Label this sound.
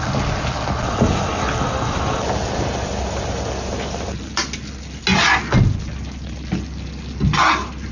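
cooking utensils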